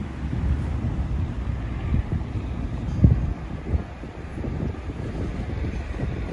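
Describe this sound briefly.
Wind buffeting the microphone: a steady low rumble with gusts.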